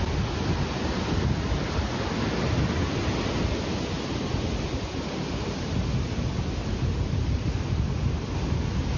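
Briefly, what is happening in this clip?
Ocean surf breaking and washing up on a sandy beach.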